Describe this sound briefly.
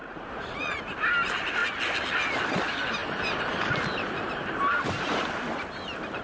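A large flock of water birds calling all at once, with honking calls over a bed of surf that swells louder a few times.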